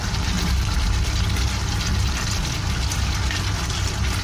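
Chicken and potato curry sizzling and simmering in a kadai: a steady hiss with a low rumble beneath.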